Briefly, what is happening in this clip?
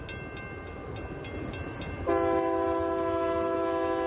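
Lead locomotive's air horn (Union Pacific GE AC44CW 6320) sounding the grade-crossing signal, long, long, short, long, over the steady ringing of a railroad crossing bell. The last long blast runs on as the locomotives reach the crossing, with a low rumble of engines and wheels underneath.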